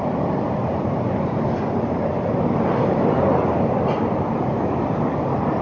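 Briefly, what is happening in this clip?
Steady hum of distant city traffic.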